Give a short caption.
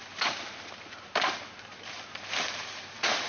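A blade chopping into a yellow bamboo culm.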